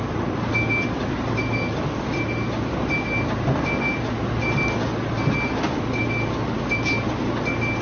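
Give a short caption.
Interior of an old Mitsubishi Fuso Aerostar bus moving slowly: a steady engine and drivetrain rumble with a low hum.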